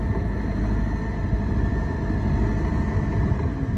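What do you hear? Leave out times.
Heavy diesel engines of construction machinery running steadily.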